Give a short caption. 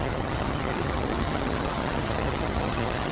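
Steady wash of surf breaking on the beach, with wind rumbling on the microphone.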